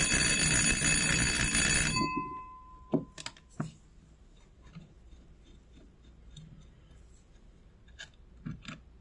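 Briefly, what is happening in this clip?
An antique electric trembler doorbell ringing as it is powered from a battery.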